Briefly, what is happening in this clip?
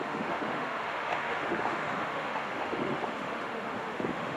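Freight train locomotives working at full throttle in notch 8, heard as a steady drone: an EMD SD70 with its 16-cylinder 710G engine and a GE C40-8 with its 7FDL16 engine.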